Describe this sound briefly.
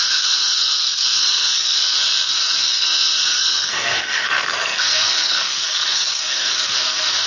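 Piezoelectric bone-surgery handpiece cutting the bony window for a sinus lift, with saline spray and surgical suction: a steady high hiss with a thin high whine and scattered small clicks.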